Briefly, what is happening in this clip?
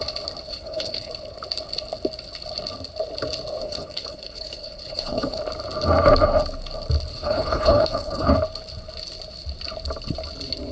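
Water sound picked up underwater by the diver's camera.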